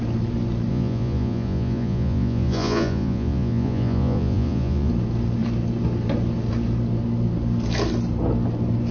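Pakoras deep-frying in hot oil, a faint steady sizzle over a low hum, with short clinks of a metal utensil against the frying pan, the loudest about three seconds in and again near the end.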